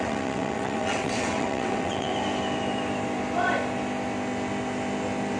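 Steady electrical hum made of several even tones at a low level, with a faint soft click about a second in.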